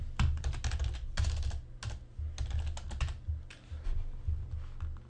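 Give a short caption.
Typing on a computer keyboard.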